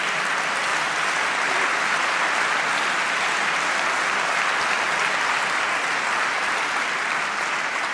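Audience applauding steadily after a rousing line, easing off near the end.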